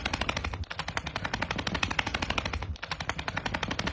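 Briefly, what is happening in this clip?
Helicopter main rotor chopping at a rapid, even beat.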